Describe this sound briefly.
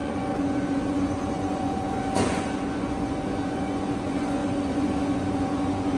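Overhead crane running as it carries a ladle of molten steel.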